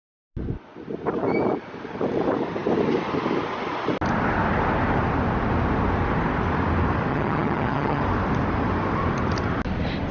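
City street traffic noise: after a brief dropout near the start, an uneven mix of street sounds settles into a steady wash of traffic from about four seconds in.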